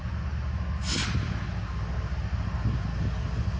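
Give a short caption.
CSX diesel freight locomotive approaching slowly with a steady low rumble, mixed with wind buffeting the microphone.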